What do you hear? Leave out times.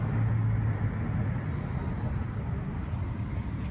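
A vehicle engine running at low speed.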